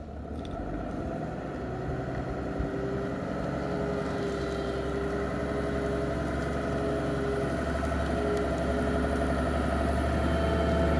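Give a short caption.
Linde H80D diesel forklift engine running as the truck drives, its engine speed rising and falling, growing louder as it approaches.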